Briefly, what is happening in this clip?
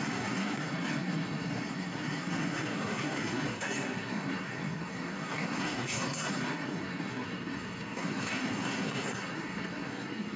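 Freight train cars (covered hoppers and coal hoppers) rolling steadily past: a continuous rumble of steel wheels on rail, broken by irregular clicks and clanks as wheels pass over rail joints.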